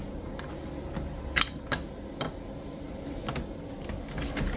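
Clicks and knocks of a red plastic-and-metal portable door lock being handled and taken off a door. A short scraping rustle comes near the end.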